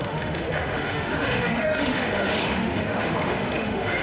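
Crowd chatter and scattered voices from spectators around a volleyball court, with light footfalls and clicks as players jog to their positions.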